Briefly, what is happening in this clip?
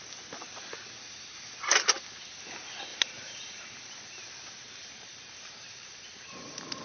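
Smouldering wood campfire hissing, with a few sharp snaps.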